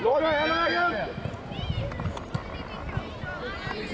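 A loud, high-pitched shout lasting just under a second near the start, with other shorter calls and shouts from voices on the pitch afterwards.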